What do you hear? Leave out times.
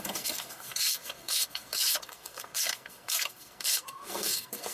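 Small electric bench grinder running with a steady motor whine while a knife blade is polished on its wheel.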